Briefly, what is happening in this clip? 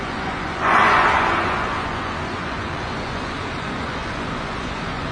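Steady hiss of an old, noisy recording.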